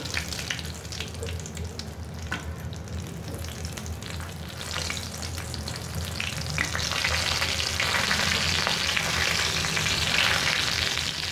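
A breaded chicken drumstick sizzles in hot oil in an aluminium kadai, with a metal spatula scraping and pressing it against the pan. The sizzling drops back for a few seconds, then grows louder about halfway through.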